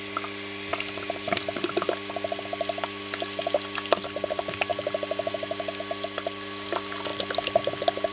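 Hydrogen-oxygen (HHO) gas from an electrolysis dry cell bubbling out of a plastic tube held under water in a bucket. It makes a rapid run of small bubbling pops, about ten a second, that starts about one and a half seconds in and breaks off briefly about two-thirds of the way through. A steady electrical hum runs underneath.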